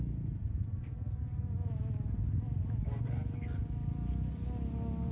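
A pickup truck's engine working under load as it crawls up a steep, rutted dirt hill: a steady low rumble, with a whining note that wavers up and down from about two seconds in.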